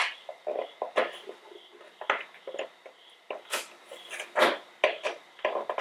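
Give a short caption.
Plastic side-mirror cover on a Toyota RAV4 being pulled at by gloved hands to free its clips.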